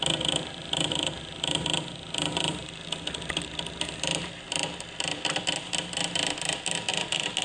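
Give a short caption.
Clockwork spring motor of a Pathé No. 34 gramophone running.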